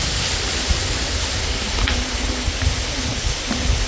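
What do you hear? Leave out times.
A steady rushing noise.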